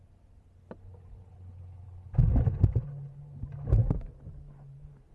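Loud knocks and bumps on a bass boat's deck and hull, in two clusters about two and a half and four seconds in, over a steady low hum that steps up in pitch about three seconds in.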